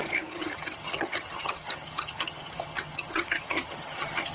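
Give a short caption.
Close-miked chewing of a mouthful of fried rice and stir-fried meat: irregular wet, sticky mouth clicks and crackles with no pauses of any length.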